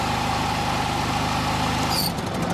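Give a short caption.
Husqvarna LGT2654 lawn tractor running steadily with its rebuilt 54-inch mower deck engaged, test-mowing over small sticks.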